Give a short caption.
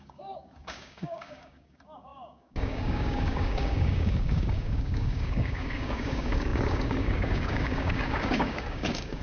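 Wind buffeting a helmet-mounted action camera's microphone, with tyre and trail noise from a mountain bike descending fast.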